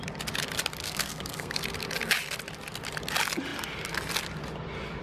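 Trading cards and their packaging being handled by hand: irregular crinkling and crackling with small clicks, loudest about two and a half and three and a half seconds in.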